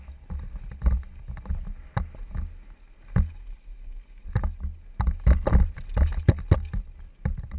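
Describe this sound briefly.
Downhill mountain bike descending a rocky dirt track, heard from a helmet-mounted camera: a heavy low rumble with frequent sharp knocks and rattles as the bike hits rocks.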